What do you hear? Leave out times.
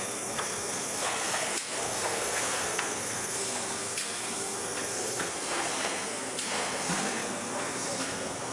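Bartelt IM714 intermittent-motion horizontal form-fill-seal pouch machine running: a steady mechanical clatter and hiss.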